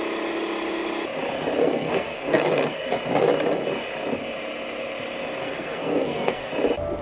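Electric mixer whipping cream in a bowl: a steady motor whine with some scraping of the beaters, cutting off near the end.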